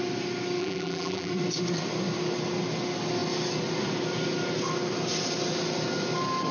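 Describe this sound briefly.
Automatic tunnel car wash running: a steady machinery hum under the hiss and swish of water, foam and spinning cloth brushes working over a car.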